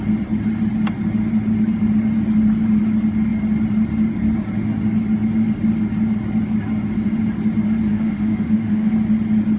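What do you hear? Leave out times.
Steady low drone inside the cabin of a Boeing 777-300ER taxiing on its GE90-115B engines, level and unchanging throughout.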